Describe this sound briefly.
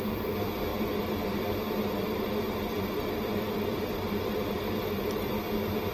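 Steady hum of electrical bench equipment, running evenly with no changes, with a constant thin high-pitched whine above it.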